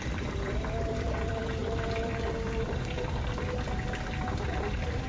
A quiet private garden in Kensington suburb of Johannesburg, a fountain, a charcoal fire, and a distant evening call for prayer from a mosque…